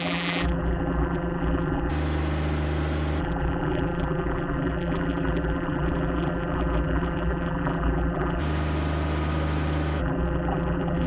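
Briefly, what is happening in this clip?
Wood-Mizer LT40 Wide portable sawmill's engine running steadily.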